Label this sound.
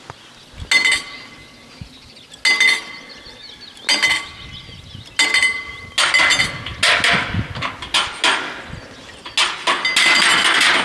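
crossing bell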